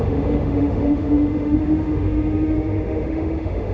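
Electric suburban train running, its motors giving a steady whine whose pitch rises slowly as it picks up speed, over a low rumble.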